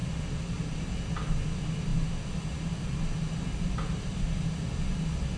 Rijeka, Croatia, LPG flow - LPG flow
PrimoMic EM172 -> Sony PCM-D50
Grad Rijeka, Primorsko-Goranska županija, Hrvatska, 17 March